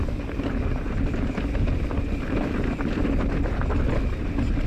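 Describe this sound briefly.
Mountain bike rolling fast down rocky dirt singletrack: tyres crunching over dirt and stones and the bike rattling over bumps, with wind buffeting the camera's microphone.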